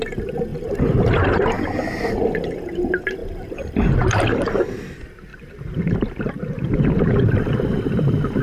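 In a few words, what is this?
scuba bubbles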